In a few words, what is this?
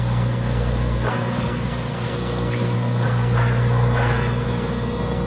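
grinder motor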